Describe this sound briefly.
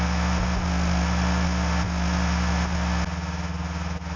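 Small petrol engine of a log splitter running steadily throughout.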